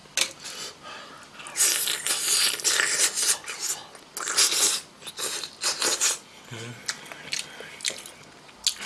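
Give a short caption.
Close-miked eating sounds: a man gnawing and sucking meat off pork spine bones from gamjatang, with many quick wet clicks and smacks.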